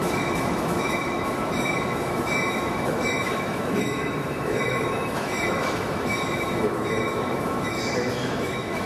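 Passenger train cars rolling past at low speed: a steady rumble of wheels on rail with high-pitched wheel squeal that comes and goes.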